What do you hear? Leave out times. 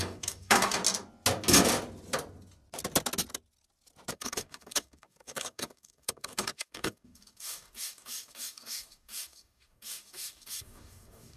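Steel ball-bearing drawer slides being unhooked from the slotted side panels of a steel tool cabinet and handled: many irregular metallic clicks, clanks and rattles, some of them ringing briefly.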